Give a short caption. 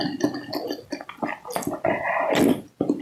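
Close-miked mouth sounds of a person chewing soft food: wet, squishy smacks and clicks at an uneven pace.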